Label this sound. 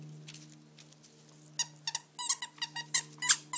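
squeaky toy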